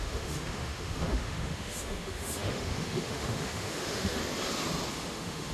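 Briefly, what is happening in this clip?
Ocean surf breaking and washing up the beach, with wind buffeting the microphone in a steady low rumble.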